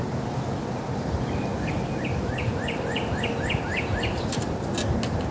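A bird singing a quick run of about ten falling chirps, roughly three a second, over a steady low outdoor rumble; a few sharp clicks follow near the end.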